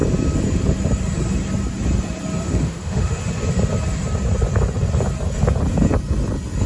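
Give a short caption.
Loud, steady aircraft engine noise with a faint high whine, mixed with wind rumbling on the microphone.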